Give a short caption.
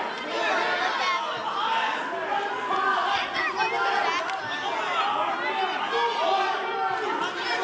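Chatter of many overlapping voices from spectators around a wrestling mat, no one voice standing out, steady throughout, in a large gym hall.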